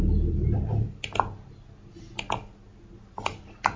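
Computer mouse clicking: a few sharp clicks, some in quick pairs, about once a second after the first second. A dull low rumble fills the first second.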